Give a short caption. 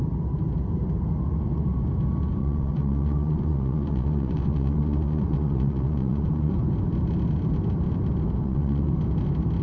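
Airbus A330-300 jet engines spooling up to takeoff thrust.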